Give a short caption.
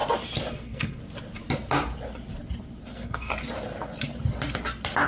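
Utensils clicking and scraping against a bowl as bibimbap rice is stirred and scooped, with scattered sharp taps.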